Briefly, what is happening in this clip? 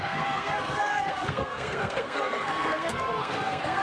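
Spectators in the stands shouting and cheering, many voices overlapping without let-up.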